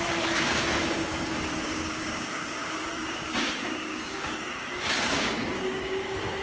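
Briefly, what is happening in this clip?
Freight train of oil tank wagons rolling past, wheels clacking rhythmically over rail joints under a steady rumble.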